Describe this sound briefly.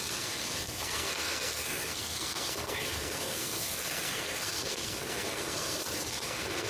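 A wooden spoon stirring hot liquid soap and salt in a stainless steel pot.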